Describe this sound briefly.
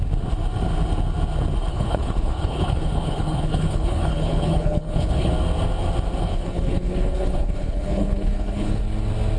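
Mazda RX-7's turbocharged rotary engine heard from inside the cabin under hard acceleration, its pitch climbing in two long pulls through the gears, over a steady low rumble of road and wind noise.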